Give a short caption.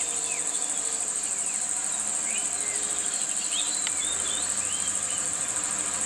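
A steady, high-pitched insect drone from the surrounding forest, with scattered short chirps above it and a low engine hum underneath from the idling minibus.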